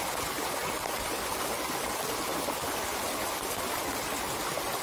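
Small stream running steadily over its bed, with a scattered tick of raindrops or drips here and there.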